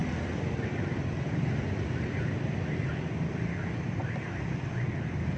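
Steady hum of street traffic, mostly motorbikes and cars passing on the road.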